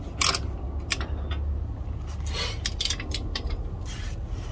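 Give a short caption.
Socket on a torque wrench clicking and clunking irregularly against the rear axle nut of a Ford Transit hub as the nut is worked loose. The clunking is the sign of a socket not pushed on hard enough; seated firmly, the nut turns smoothly without it.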